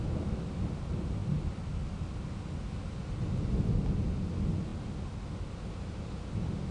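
Rolling thunder rumbling low, swelling to its loudest about halfway through and easing off near the end, over a steady hiss.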